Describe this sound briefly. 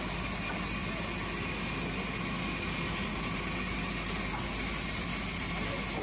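Band sawmill cutting lengthwise through a large log: a steady machine running with a constant hissing rasp of the blade in the wood.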